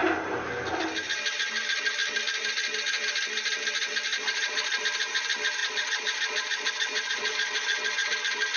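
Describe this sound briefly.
Gack HE20 metal shaper running under power, its ram stroking back and forth while the cutter shaves a keyway into the bore of a helical gear.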